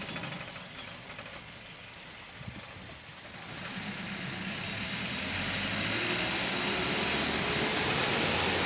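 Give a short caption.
Engine and road noise of a moving road vehicle heard from inside, with many short knocks and rattles over a stretch of the ride.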